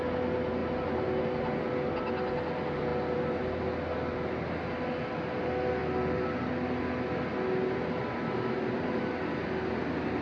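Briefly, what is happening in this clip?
Steady ambience of a casino-lined pedestrian street: a constant hiss and hum with several held tones that fade in and out.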